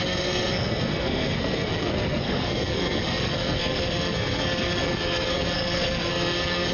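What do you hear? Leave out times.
Rotax DD2 125cc two-stroke kart engine at race speed, heard from on board, its pitch sinking and climbing again several times as the kart slows for corners and accelerates out of them.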